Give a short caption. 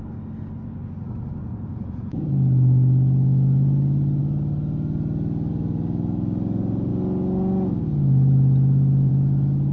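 Straight-piped 5.7L Hemi V8 of a 2013 Chrysler 300C (gutted cats, no resonators or mufflers), heard from inside the cabin.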